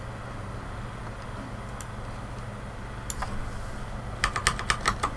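Clicks from a computer keyboard and mouse: a few scattered clicks, then a quick run of about seven clicks about two-thirds of the way in. A low steady hum runs underneath.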